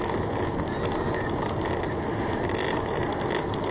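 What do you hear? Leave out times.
Steady road and engine noise inside a moving vehicle's cabin, picked up by a dashboard-mounted dash cam, with a few brief knocks or rattles.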